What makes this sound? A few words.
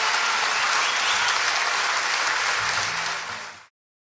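audience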